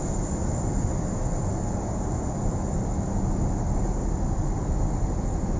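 Steady air-conditioning noise inside a parked Boeing 777-200's cabin: an even high-pitched hiss over a low hum.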